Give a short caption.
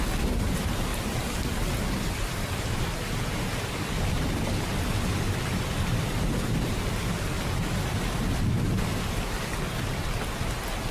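Heavy rain falling steadily, with low rumbles of thunder swelling up several times.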